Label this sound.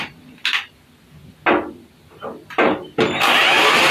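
electric screwdriver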